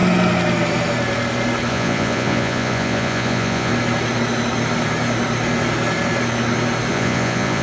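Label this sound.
food processor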